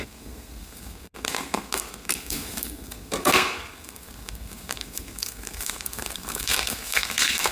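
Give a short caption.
Thick slime squeezed out of a plastic piping bag, with wet crackling and crinkling.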